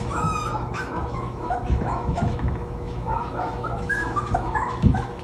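Havanese puppies play-fighting, giving many short, high-pitched yips and whines, with a soft bump about four and a half seconds in.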